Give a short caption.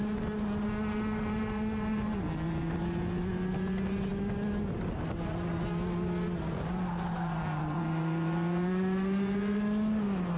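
Rotax DD2 racing kart's 125cc two-stroke single-cylinder engine heard onboard at race pace, its pitch climbing along the straights and falling into the corners again and again, with several sudden steps down and up in pitch.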